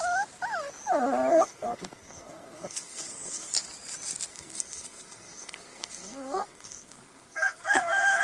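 Nursing puppies whimpering and squeaking in short calls that slide up and down in pitch, with a longer, steadier call near the end.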